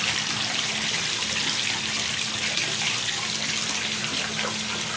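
Steady running and splashing water in a 300-gallon indoor pond, with a low steady hum underneath.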